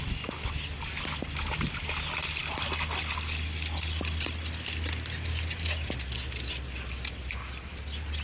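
A Rough Collie puppy wading out of shallow pond water onto a stony bank: scattered splashes and the clatter of steps on rocks and pebbles, over a steady low rumble.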